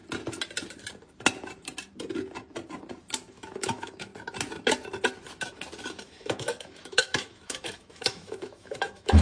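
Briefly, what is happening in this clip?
Hand-held can opener working around the metal end of a cardboard chip canister: a long run of rapid clicks and metal scrapes.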